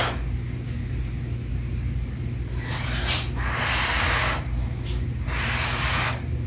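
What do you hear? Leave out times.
A person blowing hard by mouth onto wet acrylic paint, a dozen or so short puffs of breath that push the poured paint across the canvas.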